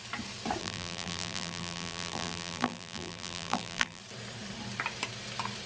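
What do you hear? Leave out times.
Oil sizzling in a Tefal nonstick wok on high heat as green onion, onion, fish cake and mushrooms are stir-fried, with frequent clicks and taps of a spatula against the pan.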